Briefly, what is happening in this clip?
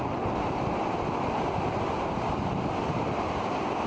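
Heavy storm surf breaking over rocks and a concrete pier, a loud steady rush of water with no single crash standing out, and wind buffeting the microphone.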